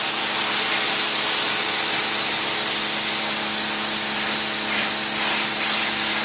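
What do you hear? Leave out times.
Pressure washer running: the pump motor hums a steady tone under the hiss of the water jet spraying a seatbelt strap on concrete.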